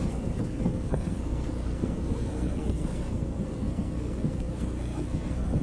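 Steady engine drone on a basnig outrigger fishing boat, with water splashing and sloshing at the hull as the net is hauled in.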